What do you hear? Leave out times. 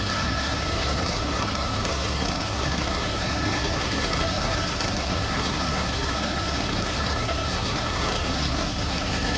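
Helicopter in flight heard from inside the cabin: a loud, steady engine and rotor rumble with a constant high whine on top.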